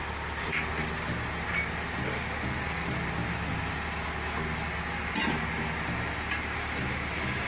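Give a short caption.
Onion-tomato masala sizzling in a kadai while it is stirred with a silicone spatula, with a few sharp knocks against the pan.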